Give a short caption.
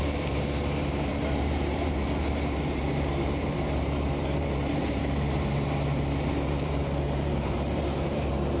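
Steady, unchanging drone of a light aircraft's engine and propeller, heard from inside the cabin.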